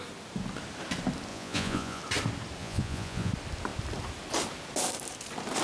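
Irregular footsteps and light knocks of a person walking with a handheld camera, with a few sharper clicks; the sharpest comes about five seconds in.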